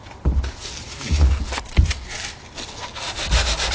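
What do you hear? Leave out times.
Cordless drill whines as it spins up.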